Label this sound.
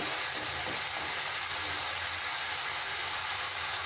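frying pan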